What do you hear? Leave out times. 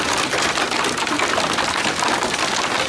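Heavy hail pelting down: a dense, continuous clatter of countless small hailstone impacts on the deck, ground and vehicles.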